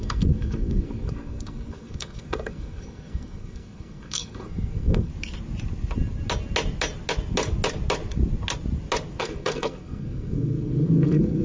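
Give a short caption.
Metal-on-metal tapping as a motorcycle drum brake's rusted, sticking brake cam shaft is knocked out with a metal rod: a few scattered knocks.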